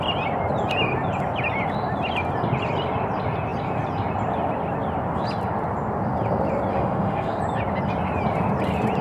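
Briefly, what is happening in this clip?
Small birds chirping in clusters of quick, short chirps over a steady background hiss, with scattered light clicks.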